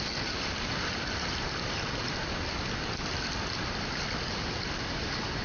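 Steady rush of river water running over shallow riffles around a kayak, with a faint paddle splash a little under three seconds in.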